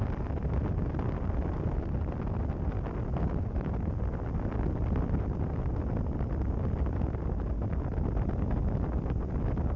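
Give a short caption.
Wind rushing over the microphone of the E-flite Opterra's onboard camera, with the steady hum of its electric motor and propeller.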